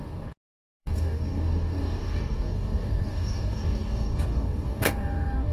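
Steady engine and road rumble inside a car's cabin while driving, cutting out for half a second about half a second in. Near the end a click is followed by the seat-belt warning chime starting to beep at an even pace.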